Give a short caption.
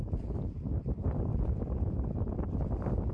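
Wind buffeting the phone's microphone as the bicycle rides along, a steady low rumble. A car passes on the road alongside.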